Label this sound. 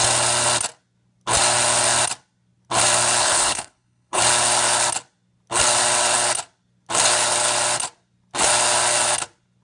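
toy train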